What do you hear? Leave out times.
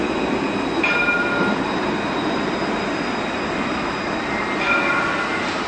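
Alstom Citadis low-floor tram running past on its track, a steady rolling and motor noise.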